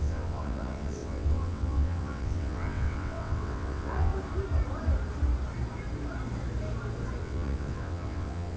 Za tremi ribniki, Maribor, Slovenia - corners for one minute
one minute for this corner: Za tremi ribniki 11
25 August 2012, 20:56